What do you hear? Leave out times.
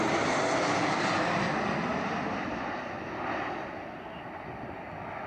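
Boeing 737-800's CFM56-7B turbofan engines at approach power as the airliner passes low overhead on final approach, gear down.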